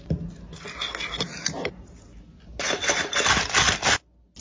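Clicks and dry scraping of food being handled in a bowl, as dry coating mix is stirred and fried paneer popcorn is tossed. It grows louder about two and a half seconds in, and there is a short gap of near silence near the end.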